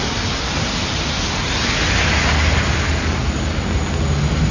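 Steady hiss of a wet city street in the rain, tyres on wet pavement and rain, swelling about one and a half to two and a half seconds in, with a low engine hum coming up near the end.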